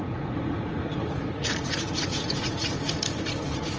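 Hands rubbing and pressing over crinkled paper, working gold on with the fingers, giving a run of paper rustling and crackling that starts about one and a half seconds in.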